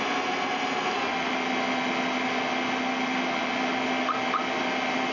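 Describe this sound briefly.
Motor-generator set running: an electric motor belt-driving an alternator with a steady whine.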